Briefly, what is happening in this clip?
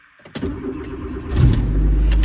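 A few clicks and knocks.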